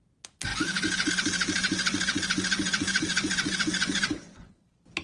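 Electric starter motor cranking a 110cc Chinese ATV's single-cylinder four-stroke engine, powered straight from a battery by a jumper wire. A click as the wire makes contact about half a second in, then about four seconds of steady starter whine with an even chug of about five compression strokes a second, stopping near the end. This is a compression test that reads about 125, a perfect, healthy motor.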